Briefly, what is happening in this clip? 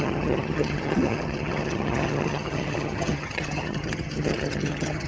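Small waves lapping at the water's edge with wind on the microphone, under a faint steady hum.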